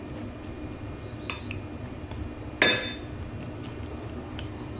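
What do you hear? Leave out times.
Metal fork clinking against a ceramic bowl while stirring beaten egg: a few scattered light clicks.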